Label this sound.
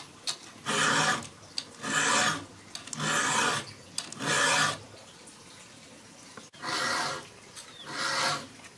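wood rasping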